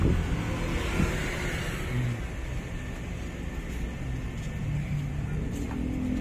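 Steady rumble of road traffic, with a brief thump right at the start.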